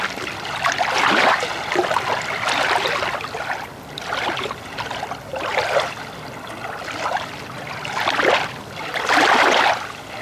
Lake Luodis, Lithuania, shore
sunny and windy day. at lakeshore